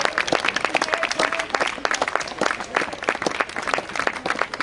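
A small group of spectators applauding, with individual sharp claps standing out.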